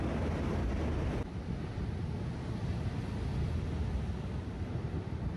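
Ocean surf washing and breaking against rocks, with wind rumbling on the microphone. About a second and a half in the sound drops abruptly to a quieter, deeper wash of waves.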